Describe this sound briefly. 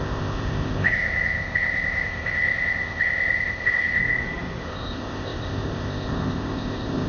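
Steady hum of a metro train standing at the platform.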